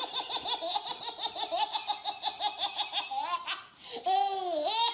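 Baby belly-laughing: a long, rapid run of laughs, a catch of breath about three and a half seconds in, then more laughter.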